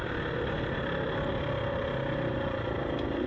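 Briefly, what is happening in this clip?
Dirt bike engine running while riding over a rough trail, its pitch rising and falling as the throttle opens and closes.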